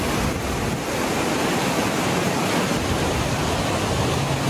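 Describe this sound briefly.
Fast mountain river rushing through whitewater rapids: a loud, steady rush of water.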